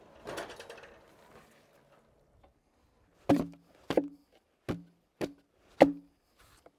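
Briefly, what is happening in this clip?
A brief scraping rustle.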